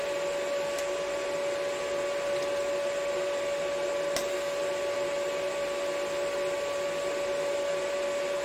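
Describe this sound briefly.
TIG welding arc burning on a steel tube: a steady hum with a constant high, even tone over a hiss.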